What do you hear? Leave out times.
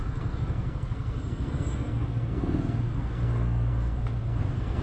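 Motor vehicle engine running with a steady low rumble, moving along a street with traffic around.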